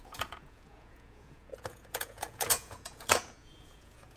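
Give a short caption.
Kitchenware clattering: irregular sharp clinks and knocks of a wooden spoon, lids and containers against a stainless-steel saucepan and steel lunch boxes as food is spooned in.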